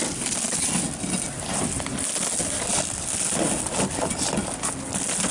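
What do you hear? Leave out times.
Steel pry bar working a cracked laminated car windshield: an irregular run of crunching, crackling glass scrapes as the bar is pushed and levered along the glass.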